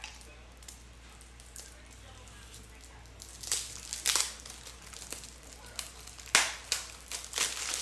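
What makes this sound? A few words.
plastic wrapper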